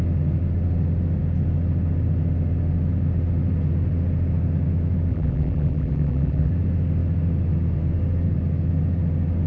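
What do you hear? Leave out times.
Steady low drone of a vehicle's engine and running gear while driving along.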